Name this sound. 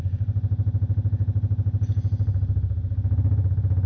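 loudspeaker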